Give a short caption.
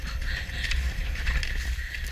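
Wind buffeting the microphone of a camera on a galloping horse's rider, a heavy gusting rumble, with the irregular knocks of hooves on turf.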